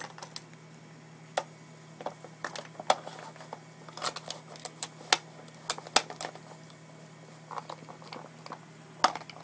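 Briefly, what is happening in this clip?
Dog nosing and pushing at an Aikiou plastic puzzle feeder: irregular clicks and clatter of the hard plastic parts and treats rattling inside.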